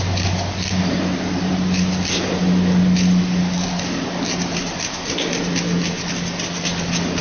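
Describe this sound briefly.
Long fingernails scratching a flaky, dandruff-covered scalp: irregular crisp clicks and rasps, coming thick and fast at times, over a faint steady low hum.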